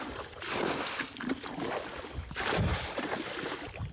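Hands groping and splashing in shallow muddy water, with two louder splashes, about a second in and just under three seconds in.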